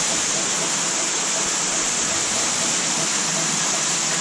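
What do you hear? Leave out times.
Steady rush of an underground waterfall and cascading cave water, running high with heavy flow.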